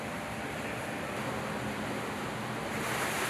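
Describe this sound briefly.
Water churning and splashing in a training pool.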